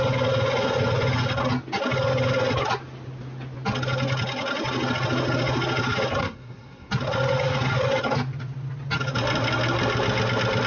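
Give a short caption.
Juki industrial single-needle lockstitch sewing machine stitching cotton fabric, running in several stretches with short stops between them as the fabric is guided and turned, over a steady low motor hum.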